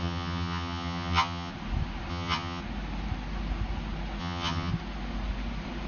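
Screwdriver clicking against the terminal screws of a moulded case circuit breaker as they are tightened: three sharp clicks a second or two apart, over a steady low background noise.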